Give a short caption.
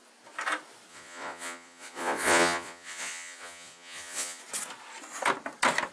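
Handling noise from a computer case and its metal CPU-cooler backplate bracket: scattered clicks and knocks as the case is stood upright and the bracket is held against the back of the motherboard.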